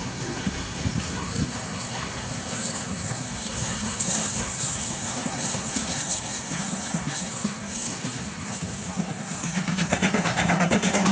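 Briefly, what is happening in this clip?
BR Standard Class 4 2-6-4 tank locomotive working a passenger train under steam, with rhythmic exhaust beats and the rumble of wheels on rail.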